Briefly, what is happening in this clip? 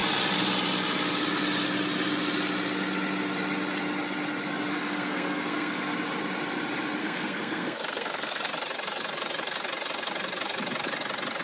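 Mahindra farm tractor's diesel engine running steadily, its note changing abruptly a few times.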